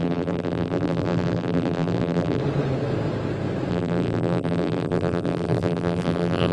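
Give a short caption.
Steady road and engine noise inside a Ford car's cabin moving at highway speed.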